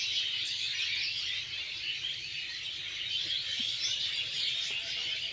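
A large flock of mynas (mostly pied and common mynas) chattering and squawking together at their evening roost in the trees: a dense, continuous din of many overlapping calls.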